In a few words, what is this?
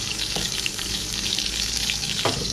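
frying onions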